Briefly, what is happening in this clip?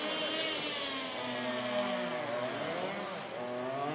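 Radio-controlled car running laps, its motor note rising and falling several times as it speeds up and slows.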